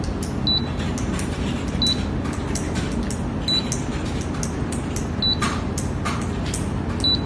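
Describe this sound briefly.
AD402 ultrasonic aroma humidifier's control button pressed over and over, each press answered by a short high beep with a faint click, about a dozen times at uneven intervals, over steady low background noise.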